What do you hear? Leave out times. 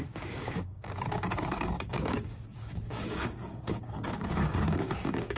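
Scissors cutting through a paper plate along a spiral line: a run of irregular snips and scrapes of paper.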